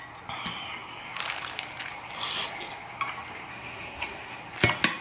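A metal fork scraping and clinking against a plate while stirring through macaroni and cheese, with scattered sharp clinks, the clearest about four and a half seconds in.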